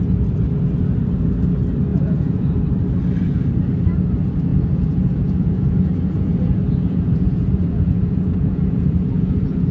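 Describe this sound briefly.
Steady cabin noise of an Airbus A319 in flight, heard from a window seat over the wing. The engines and airflow make a deep even rumble, with a constant low hum running through it.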